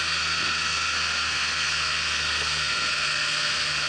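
Motorboat under way at speed: its engine runs with a steady low hum beneath a loud, even hiss of rushing water and wind.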